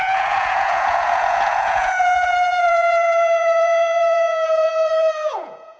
Banshee Scream Monster
Woman scream with some pitch filters and room reverb
squeal, yell, banshee, woman, ghost, cry, haunting, scream, pain, shriek, monstrous, torment, agony, monster, evil, schrill, haunted, anger, screech